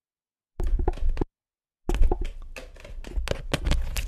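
Long fingernails tapping and scratching on a plastic sunscreen tube close to the microphone, with low handling thumps. A short cluster of taps starts about a second in, breaks off for half a second, then becomes a fast run of taps.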